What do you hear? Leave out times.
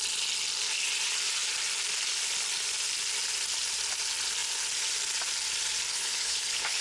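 Thin strips of beef searing in hot clarified butter in a cast-iron Dutch oven.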